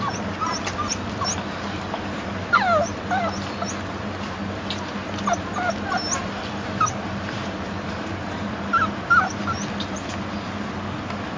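Young puppies, about five weeks old, whimpering: short high squeaks that slide downward, coming in small clusters about two and a half, five and a half and eight and a half seconds in.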